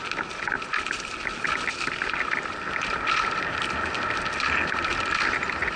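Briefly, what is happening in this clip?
Mountain bike riding down a dirt forest trail: tyre noise with a rapid run of rattling clicks and knocks from the bike over bumps and a steady high whirr.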